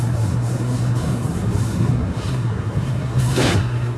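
Rag rubbing finish onto a small wooden block in quick, faint, regular strokes over the first couple of seconds, over a steady low hum. A short, louder rush of noise comes near the end.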